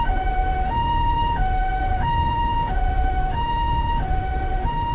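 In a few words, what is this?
ambulance siren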